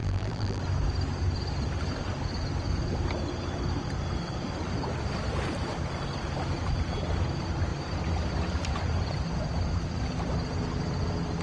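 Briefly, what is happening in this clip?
Wind buffeting the microphone, with a low uneven rumble, over steady outdoor noise of canal water lapping at the bulkhead and a faint steady high tone.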